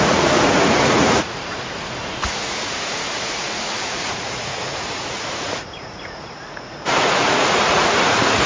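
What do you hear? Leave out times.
Steady rushing of stream water over rocks, heard as a run of separate clips.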